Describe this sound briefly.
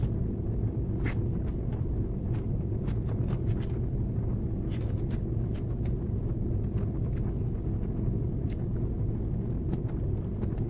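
Eating sounds: scattered short clicks of chewing and cutlery while chicken biryani is eaten, over a steady low rumble.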